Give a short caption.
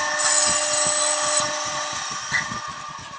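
Bandsaw running with a steady motor hum while it makes about six short cuts through the corners of a wooden picture frame, each cut a brief, harsher, louder stretch over the hum.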